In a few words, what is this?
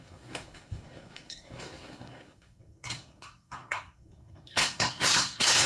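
power driver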